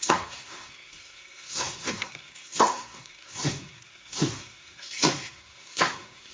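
Kitchen knife chopping spinach on a plastic cutting board: a sharp knock of the blade on the board about once a second, eight strokes in all.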